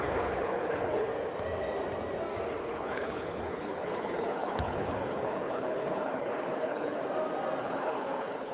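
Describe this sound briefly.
Echoing gym ambience: indistinct voices around the hall.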